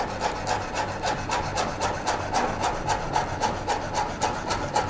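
Chef's knife finely slicing chives on a bamboo cutting board: quick, even taps of the blade on the wood, about six a second.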